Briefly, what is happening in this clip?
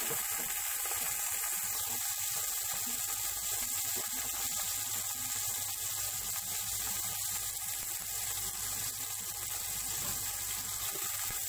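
Sliced red onions sizzling in hot cooking oil in a steel pot, a steady hiss.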